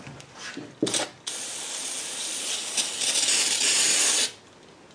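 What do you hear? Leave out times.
Aerosol brake cleaner spraying: a short burst.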